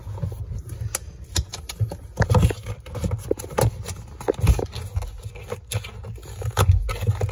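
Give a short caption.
Hands handling and opening a cardboard shipping box: irregular taps, knocks and scrapes against the cardboard.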